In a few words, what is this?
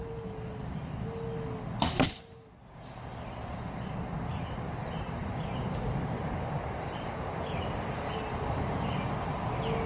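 arrow impact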